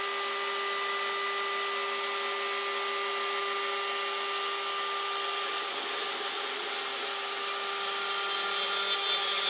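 CNC router spindle running at speed with a steady high whine as it cuts a plywood sheet, over the steady rush of a dust collector. The sound grows louder and brighter over the last couple of seconds.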